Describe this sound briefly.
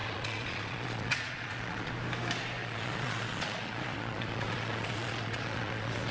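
Ice hockey game sounds in an arena.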